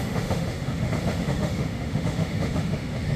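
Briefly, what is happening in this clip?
Freight train of cement tank wagons rolling past, steel wheels rattling and clacking over the rail joints in a dense, continuous run.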